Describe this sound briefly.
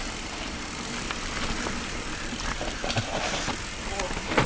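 Mountain bike descending a rough downhill trail: tyres on dirt and the bike rattling over bumps, with a steady wind rumble on a chin-mounted camera's microphone.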